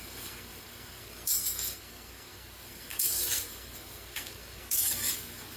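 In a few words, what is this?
spatula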